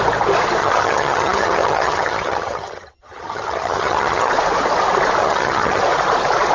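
Steady sound of running water that fades down to a moment of silence about three seconds in, then fades back up.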